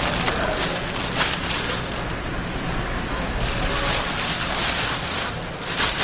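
Thin black plastic bag rustling and crinkling in uneven bursts as it is pulled open by hand.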